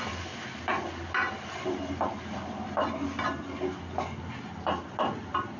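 Wooden spatula stirring and scraping thick tomato and onion paste in an aluminium kadai, knocking sharply against the pan about every half second.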